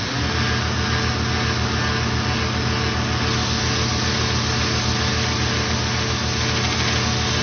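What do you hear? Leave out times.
Small benchtop narrow-belt sander starting up and running steadily with a hum, while the curved edge of a thin 1/16-inch stainless steel sheet is ground against its belt with a hiss.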